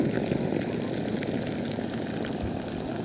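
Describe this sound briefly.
A burger and onions sizzling in a frying pan on a gas camping stove: a steady crackling hiss with many small pops.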